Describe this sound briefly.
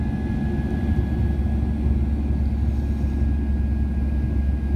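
Steady cabin drone of a Boeing 737-800's CFM56-7B turbofan engines climbing after takeoff, heard from a window seat beside the engine, with a faint high whine over the low rumble.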